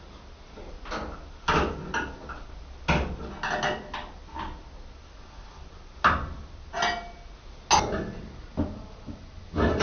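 Irregular metallic knocks and clanks, about a dozen, from hand tools working on the steel front end of a micro sprint car as a bent axle tab on the frame is forced back into place.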